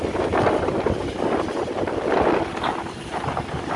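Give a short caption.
Wind gusting across the microphone on the open deck of a moving car ferry, over the rush of choppy water along the hull.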